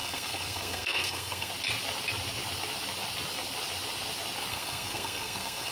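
Milk curds cooking in a steel kadhai, bubbling and sizzling steadily. A few sharp clicks of the steel ladle against the pan come between about one and two seconds in.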